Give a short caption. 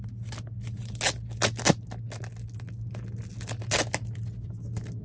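A small mailing package being torn open by hand: irregular rips, crinkles and rustles of paper and plastic packaging, with a few louder tears, over a low steady hum.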